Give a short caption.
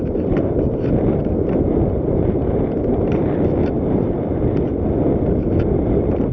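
Mountain bike rolling fast down a dry dirt trail, with heavy wind rumble on the microphone and tyre noise, and scattered small clicks and rattles from the bike.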